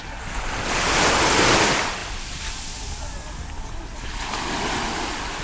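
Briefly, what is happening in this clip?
Small waves washing up onto a sandy beach.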